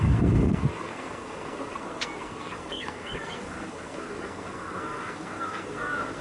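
A brief low rumble in the first second, then birds calling: a few short curving chirps, followed about five seconds in by a run of repeated arched notes.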